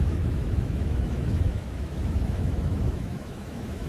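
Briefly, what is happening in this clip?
Heavy surf breaking on a sandy beach: a continuous deep rumble of churning white water that swells and eases as each wave comes in.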